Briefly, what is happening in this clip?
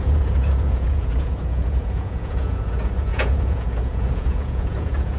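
1958 VW bus's air-cooled flat-four engine running steadily as the bus drives a rough dirt trail, with a couple of sharp knocks.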